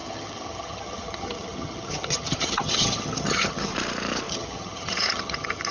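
Domestic cat purring close to the microphone. From about two seconds in come bumps, a sharp click and crackly rubbing of fur and paws against the camera as the cat grabs it.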